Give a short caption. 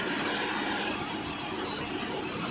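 Self-loading concrete mixer truck running with its drum turning, as sand and gravel pour out of the drum down the chute in a steady noisy rush.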